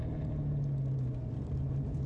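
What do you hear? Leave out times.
Swapped 6.2-litre LS3 V8 in a Mazda Miata, heard from inside the cabin.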